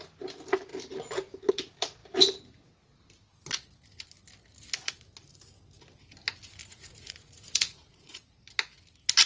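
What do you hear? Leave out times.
Machete blade scraping, prying and cutting at a plastic bucket wedged inside set concrete, with irregular cracks, knocks and scrapes as the plastic mould is broken free of the cast stove.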